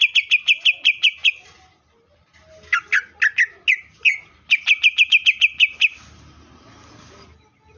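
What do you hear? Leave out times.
A male greater green leafbird (cucak ijo) singing in a cage.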